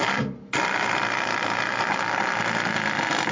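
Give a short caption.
Central Pneumatic air impact screwdriver, set to its lowest speed, driving a drywall screw into wood.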